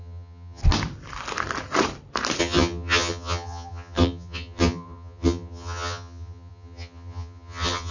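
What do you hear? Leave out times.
Thick slime studded with small beads being squeezed, stretched and pressed by hands, giving dense, irregular sticky clicks, pops and crackles.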